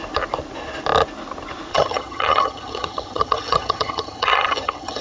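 Handling noise from a camera being picked up and moved around a workbench: scattered light knocks, scrapes and rustles, with one sharp click about two seconds in.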